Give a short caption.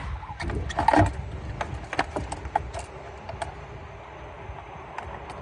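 Fuel pump module parts being handled and fitted together by hand: scattered light clicks and clinks.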